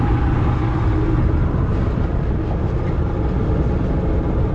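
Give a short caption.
Boat engine running steadily under way, with a dense, even drone.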